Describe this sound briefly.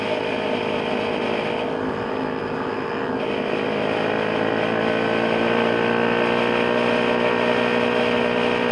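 Motorcycle engine running steadily at cruising speed, with wind and road noise.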